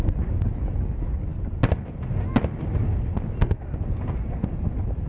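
Aerial firework shells bursting: a run of sharp bangs, the loudest about two and two and a half seconds in, over a steady low rumble of booms.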